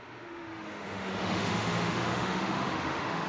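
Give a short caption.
Supercar engines on a city street: a Ferrari 458's V8 pulling away.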